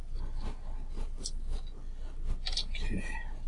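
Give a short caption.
Small clicks, taps and scrapes of hands pulling parts off a 3D printer's extruder carriage, over a steady low hum.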